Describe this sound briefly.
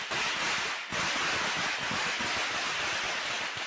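A long string of Chinese firecrackers exploding in a rapid, unbroken crackle of pops.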